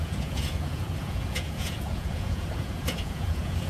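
Metal tongs clicking a few times against the grill grate as bacon strips on a charcoal kettle grill are moved around, over a steady low rumble.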